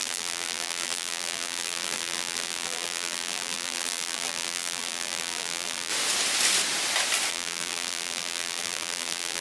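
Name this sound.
stream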